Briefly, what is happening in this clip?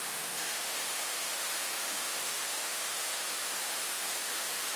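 Steady rush of the Bigăr waterfall: water spilling over a moss-covered rock face into a pool, an even, unbroken hiss.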